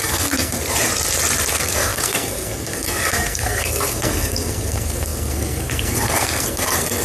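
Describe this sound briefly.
Eggs sizzling in a non-stick kadai while a metal spatula breaks them up against the pan.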